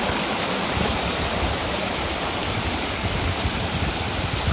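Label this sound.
stream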